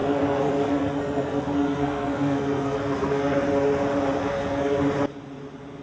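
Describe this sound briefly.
Jet aircraft engine running at high power, a loud steady noise with a whine in several steady tones.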